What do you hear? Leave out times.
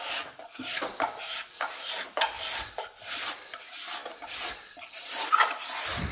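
Steel card scraper worked in short repeated strokes across a wooden board, shaving off fine curls.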